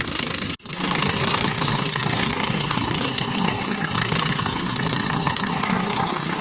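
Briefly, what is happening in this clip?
Engine-powered rice thresher running steadily at constant speed.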